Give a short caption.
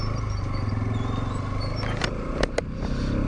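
Bajaj Pulsar NS200 single-cylinder motorcycle engine running under way as the bike pulls off the roadside and gets moving on the highway.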